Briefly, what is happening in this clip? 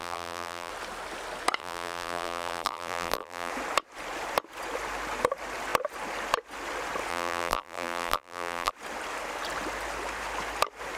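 A shallow rocky stream rushing steadily. The water noise is broken by many brief gaps, each with a sharp click.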